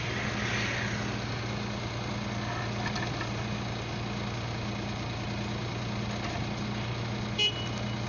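Mini excavator engine running at a steady, low, even note. A short sharp squeak comes near the end.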